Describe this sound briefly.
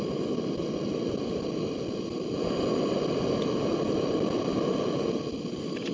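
Gas blowtorch flame burning steadily under a steel pan, melting wax crayons.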